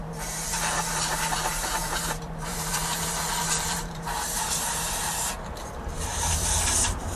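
Aerosol can of Würth cavity wax spraying through its thin extension tube into the car's floor cavities: a steady hiss, cut by about five short breaks as the nozzle is released and pressed again.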